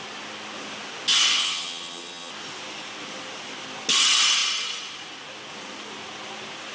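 A 125 lb barbell loaded with iron plates is set down on a wooden lifting platform between sumo deadlift reps. Each touchdown is a sharp clank that rings out for about a second. It comes twice, about three seconds apart, and a previous clank is still fading at the start.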